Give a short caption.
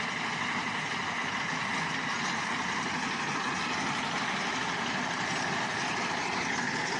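New Holland self-propelled windrower running steadily as it mows, its engine and cutting header making one continuous machine noise that grows gradually louder as the machine comes closer.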